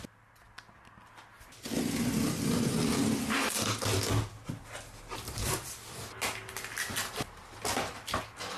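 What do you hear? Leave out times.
Cardboard shipping box and its packing being handled as a stepper exercise machine is unpacked.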